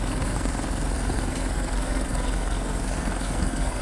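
Engine of a truck-mounted aerial lift running steadily while its hydraulic boom raises the work basket, with a steady hum over the engine noise.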